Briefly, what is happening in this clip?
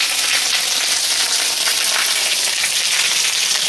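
Thin waterfall trickling down a sandstone rock face and splashing onto the stones below, with drops falling from the overhang: a steady, splashy patter.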